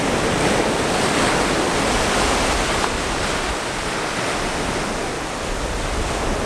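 Ocean surf breaking and washing up the shallows: a steady rushing hiss of waves.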